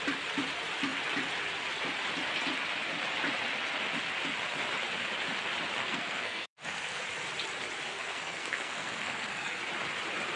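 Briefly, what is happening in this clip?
Heavy rain pouring down, with rainwater rushing and splashing down a flight of stone steps as a steady, dense rushing noise.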